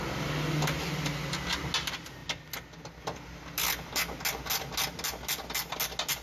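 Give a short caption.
Hand ratchet wrench clicking as the nuts of a rear coilover's upper mount are tightened.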